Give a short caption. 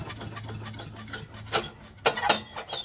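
Small single-cylinder engine of a Yard-Man leaf vacuum/mulcher, primed with starting fluid and pull-started.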